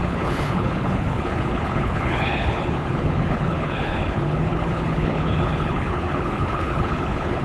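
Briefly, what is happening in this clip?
City street traffic noise: a steady background of vehicles running, with a thin steady whine.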